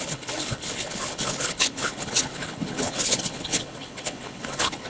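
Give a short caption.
Fine-tip pen scratching on paper in short, irregular strokes as small line patterns are inked; faint.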